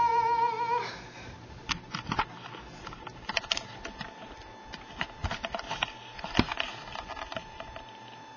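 A person's voice holding one wavering high note for nearly two seconds, then a scatter of clicks and knocks as the webcam is moved about, with a faint steady tone underneath.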